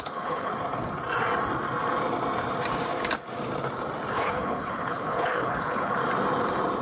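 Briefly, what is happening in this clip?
Skateboard wheels rolling over asphalt close to the microphone: a steady rumble broken by several sharp clicks.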